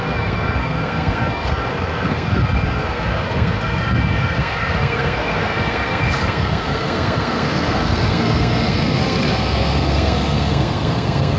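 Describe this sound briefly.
Railroad grade-crossing bell ringing steadily over the rumble of the last freight cars rolling past.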